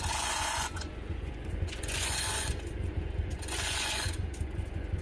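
Ferguson TO35 tractor engine running steadily with a fast, even low pulsing. Three short bursts of hiss come over it, about a second and a half apart.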